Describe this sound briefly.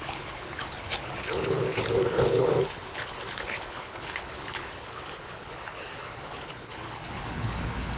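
Puppy chewing raw fish: wet mouth sounds and scattered sharp clicks of teeth on bone.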